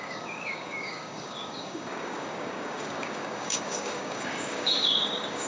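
Small birds chirping now and then over a faint outdoor background. A single sharp metallic click about three and a half seconds in, from the steel shackle being fitted to the ratchet strap.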